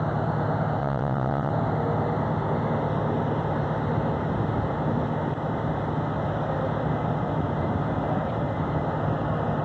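A fire engine's motor running steadily at close range: an even, unbroken rumble.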